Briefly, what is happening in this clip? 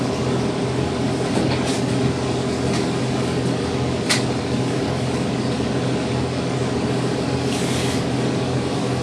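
Steady hum and fan noise of a standing electric train's cab equipment, with a few light clicks and a brief hiss.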